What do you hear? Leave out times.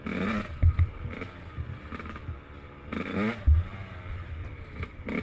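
Dirt bike engine revving up and down with the throttle while riding a rough trail, broken by several sharp knocks as the bike jolts over bumps.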